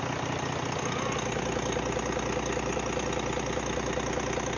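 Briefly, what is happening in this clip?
1998 Cummins ISM inline-six diesel engine on a test run, running steadily near idle.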